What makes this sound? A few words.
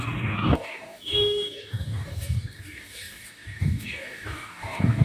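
wind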